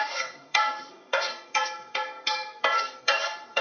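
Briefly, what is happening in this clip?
A utensil knocking and scraping against a stainless steel pot as browned ground beef is transferred into water.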